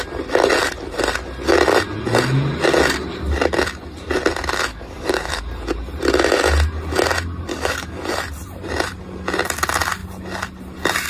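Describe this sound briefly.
Charcoal being chewed and crunched in the mouth.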